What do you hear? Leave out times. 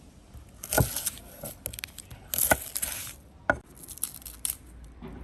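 A chef's knife knocking sharply a few times on a wooden cutting board.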